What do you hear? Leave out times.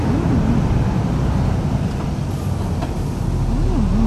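Street traffic running past.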